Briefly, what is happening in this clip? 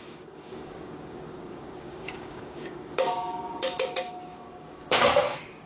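Electric hand mixer running, its beaters whirring through the wet cake batter of eggs, sugar and oil.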